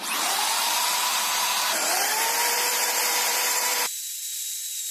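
iBell corded electric screwdriver-drill with a masonry bit boring into a brick: the motor whirs up to speed, sags and picks up again about two seconds in, then changes abruptly to a thinner, higher whine about four seconds in. Under heavy pressure the bit makes only slow progress in the brick.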